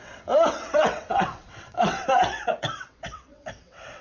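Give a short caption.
A person coughing repeatedly in short fits, with brief pauses between them.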